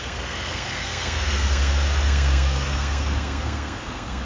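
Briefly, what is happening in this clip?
Road traffic: a steady rush of passing cars.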